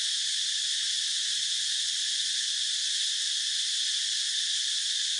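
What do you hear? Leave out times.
Steady insect chorus: a continuous high-pitched drone that holds level without pauses.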